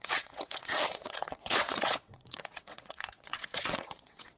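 Foil wrapper of a Panini Elite Extra Edition baseball card pack being torn open and crinkled by hand, in a few sharp bursts, the loudest about two seconds in, then lighter rustling.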